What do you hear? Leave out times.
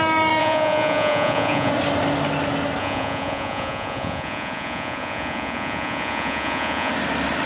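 Fire engine sirens in several short scenes: a rapid warbling siren over a slowly falling wail.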